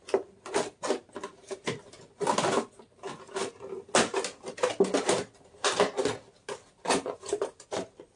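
A plastic gallon milk jug being handled and pressed, its thin plastic crackling and knocking irregularly, then cut with scissors near the end.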